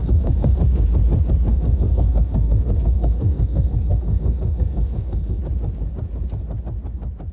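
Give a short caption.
Tandem-rotor Chinook helicopter's rotors beating with a fast, even chop.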